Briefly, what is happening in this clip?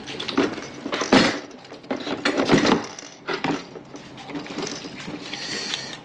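Irregular clattering and scraping of hardware and parts being handled.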